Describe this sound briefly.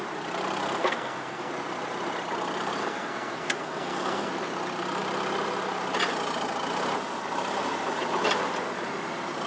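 New Holland L425 skid steer's four-cylinder Wisconsin engine running steadily, with scattered clanks and knocks from the machine.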